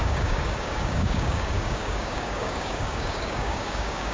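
A steady, high-pitched chorus of insects, with a low rumble underneath and a sharp click right at the start.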